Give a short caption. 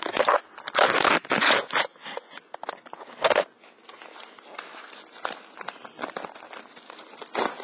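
A mailing package being torn open and its wrapping crinkled.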